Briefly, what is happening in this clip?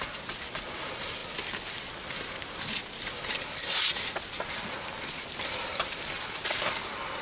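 Knife blade scraping and picking at packed cave dirt.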